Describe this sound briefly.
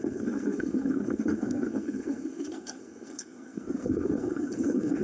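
Scuba regulator bubbles heard underwater.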